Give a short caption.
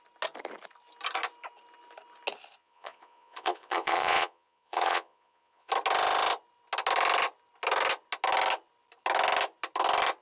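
Claw hammer driving small nails through thin lauan plywood strips into the wooden roof framing.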